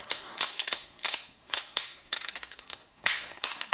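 Irregular series of sharp metal clicks and knocks from an AR-15 pistol's takedown barrel assembly being fitted back onto the receiver and latched by its levers.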